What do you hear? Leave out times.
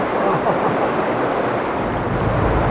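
Steady rush of river current, an even wash of moving water.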